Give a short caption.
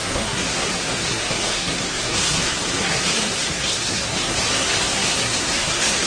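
Hurricane Ida's back-eyewall wind blowing at full force, a loud, steady rush that swells and eases in gusts.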